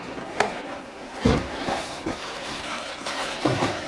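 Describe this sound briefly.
A blender being unpacked from its box: several dull knocks and bumps with some rustling of packaging, over a steady background hiss.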